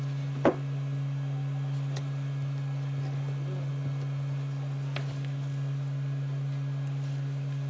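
Steady low electrical mains hum, with one sharp click a little under a second in and a couple of faint ticks later.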